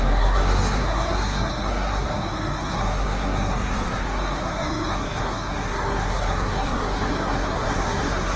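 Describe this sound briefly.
1997 Ford F800 medium-duty flatbed truck's engine running as the truck drives slowly around a lot.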